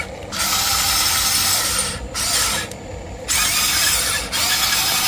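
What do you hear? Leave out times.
Huina RC excavator's geared electric motors whirring with a ratchet-like rattle.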